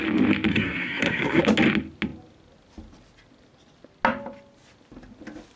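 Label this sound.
electric motor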